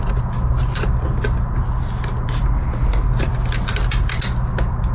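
Irregular small clicks and ticks of metal tweezers and fingers working a ribbon cable into its plastic connector on a disc drive circuit board and pressing the locking clip down. A faint steady hum runs underneath.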